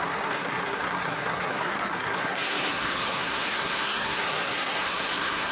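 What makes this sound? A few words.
fire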